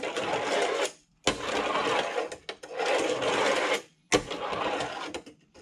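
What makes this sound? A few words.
fingerboard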